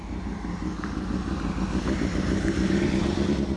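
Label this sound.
motorcycle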